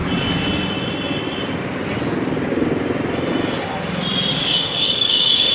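Street traffic: a small motor vehicle engine passes with an even putter, and a vehicle horn sounds twice, each blast about a second and a half long, the second louder.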